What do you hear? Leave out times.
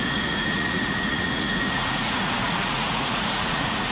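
Jet aircraft noise.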